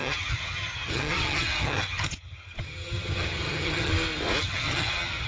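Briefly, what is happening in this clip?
Several motocross bikes revving at the starting gate, engines blipped up and down over and over and overlapping.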